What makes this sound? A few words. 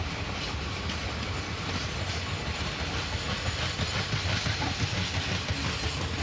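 train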